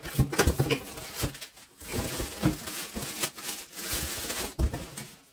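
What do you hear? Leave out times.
Vacuum-cleaner packaging and plastic accessories being handled while unboxing: rustling with irregular knocks and clicks of hard plastic parts.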